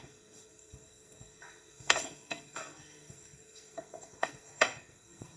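A few sharp clicks and knocks from cookware being handled at the stove, the loudest about two seconds in and near the end, over a faint steady hum.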